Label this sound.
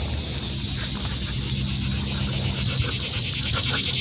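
insects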